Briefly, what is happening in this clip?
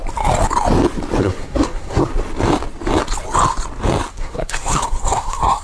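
Carbonated ice cubes being bitten and chewed right at a lapel microphone.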